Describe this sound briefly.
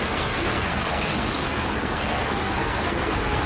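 Steady rush of running, trickling water in hatchery tanks.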